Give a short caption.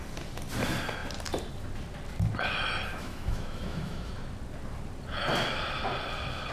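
A man breathing hard through the mouth, with several breathy gasps and blowing exhales, as he reacts to the burn of a superhot chili pepper.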